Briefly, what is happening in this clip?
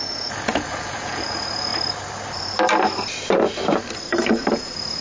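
Crickets or other insects chirp in a steady high drone. Over it come frequent knocks and clatter as wooden table tops, trays and camping gear are handled and set down.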